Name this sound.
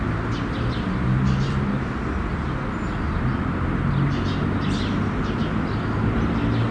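birds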